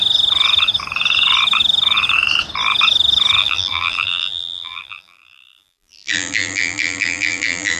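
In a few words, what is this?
frogs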